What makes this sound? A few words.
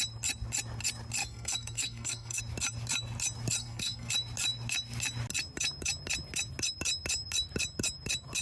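knife chopping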